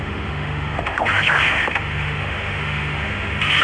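Steady hiss and a low hum on a radio communications feed, with faint, indistinct voice chatter about a second in.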